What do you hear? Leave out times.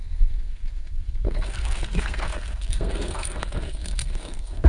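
Water splashing and sloshing at the side of a small boat as a hooked fish is brought in and netted.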